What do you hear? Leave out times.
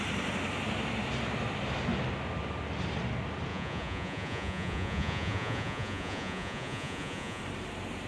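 Heavy diesel excavator engines running during bridge demolition.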